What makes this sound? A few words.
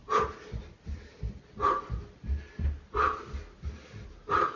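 breathing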